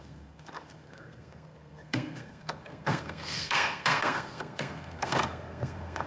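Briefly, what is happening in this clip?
Plastic snap clips of a laptop's bottom cover popping and cracking loose as it is pried off, in sharp irregular clicks. A few clicks come first.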